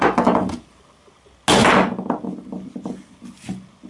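A stone striking a smartphone lying on a wooden workbench: a quick run of hard knocks at the start, and a single heavier hit a little under two seconds in, the loudest sound, which dies away quickly. Lighter clicks and taps follow as the phone is handled on the bench.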